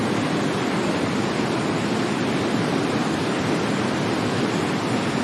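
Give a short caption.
Waterfall.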